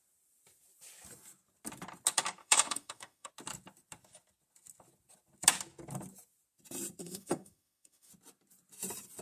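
Wooden bookshelf door being handled and moved by hand: several short bursts of knocking, clattering wood.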